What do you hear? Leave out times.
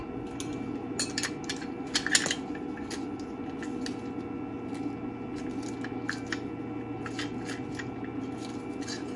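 Scattered clicks and light knocks of a resin 3D printer's metal build plate being taken off its angle bracket and fitted onto a wash station's bracket.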